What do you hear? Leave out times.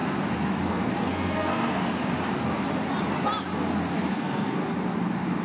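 Busy city street ambience: steady traffic noise with indistinct voices of people around.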